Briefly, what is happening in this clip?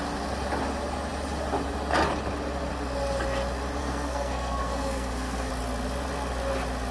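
Heavy diesel engine of earthmoving machinery running steadily with a deep rumble.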